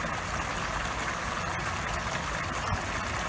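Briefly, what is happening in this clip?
Garden pond fountain jet gushing steadily and splashing onto the pond surface, over a low steady hum.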